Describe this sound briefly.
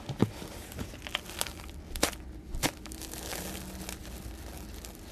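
Dyed gym chalk being squeezed and crumbled between bare hands: soft crunching and crumbling of powdery chalk, broken by irregular sharp crackles.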